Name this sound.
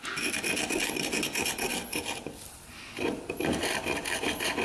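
scrubbing brush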